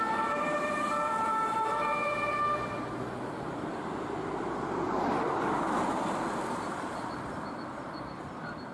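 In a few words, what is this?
ambulance siren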